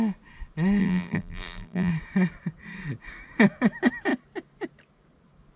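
Geese honking: a few separate honks, then a quick run of honks about three and a half seconds in, dying away toward the end.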